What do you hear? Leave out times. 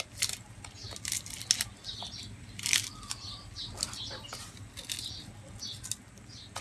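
Dry, crisp grilled fish being torn and broken apart by hand over a pot, in irregular crackling, tearing bursts that come and go in clusters.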